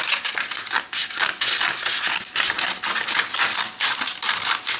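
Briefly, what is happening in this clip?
Scissors cutting photo paper: long runs of dense, crisp snipping, broken by a few short pauses.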